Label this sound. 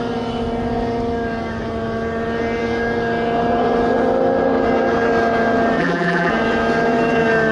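snowmobile engine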